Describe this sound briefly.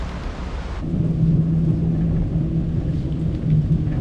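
Wind rumble on the microphone of a camera riding on a moving bicycle, with tyre noise on asphalt and a steady low hum.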